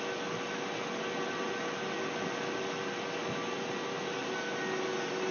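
Steady hum of running machinery: an even whirr with a few steady tones, unchanging throughout.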